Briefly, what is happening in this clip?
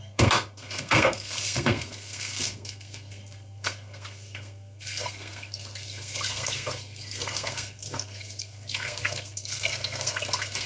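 A few loud snips of kitchen scissors cutting open a plastic bag.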